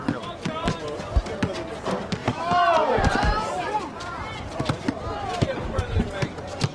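A basketball bouncing on a hard court, with repeated sharp bounces at an irregular pace, among people's voices and shouts.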